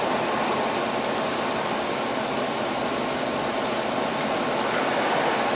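Steady, even background hiss of room noise with no other events, like a fan or air conditioning running.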